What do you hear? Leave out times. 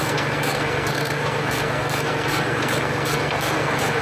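An engine idling steadily.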